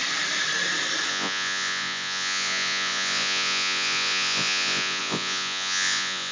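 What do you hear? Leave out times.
Small electric RC model aircraft flying.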